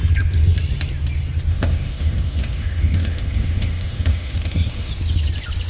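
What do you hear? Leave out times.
Firewood crackling and popping in an open campfire.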